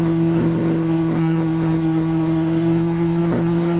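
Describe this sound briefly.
Motorboat engine running steadily at towing speed, a constant low drone that shifts slightly in pitch a couple of times.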